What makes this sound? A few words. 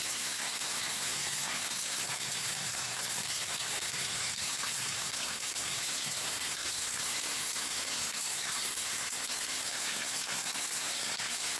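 rain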